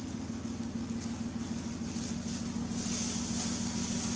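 A steady low machine hum, like a running motor, with a thin plastic bag crinkling in short irregular bursts as it is handled and opened.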